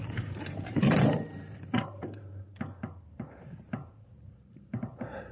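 Irregular light clicks and taps of fingers handling a smartphone held in the hand, with a short louder rustle about a second in.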